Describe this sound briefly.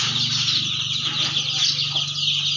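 A flock of chicks cheeping continuously in a dense, high-pitched chorus.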